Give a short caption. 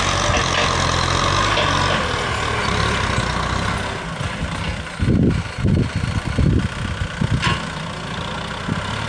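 Kubota M6040 SU tractor's four-cylinder diesel engine running steadily under load while it pulls a disc plough through dry soil, growing louder as it approaches.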